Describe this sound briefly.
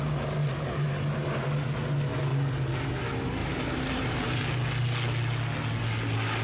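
Rolls-Royce Merlin piston aero engines of an Avro Lancaster bomber flying over: a loud, steady propeller drone.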